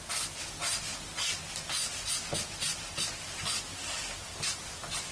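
Red felt-tip marker scribbling back and forth on paper, colouring in a cut-out egg shape: a steady run of short scratchy strokes, roughly two a second.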